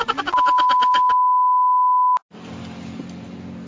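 An edited-in steady beep tone that runs for about two seconds and cuts off abruptly with a click, over the start of a voice chopped into a rapid stutter by an editing effect; after the cut, quieter outdoor background with a low hum.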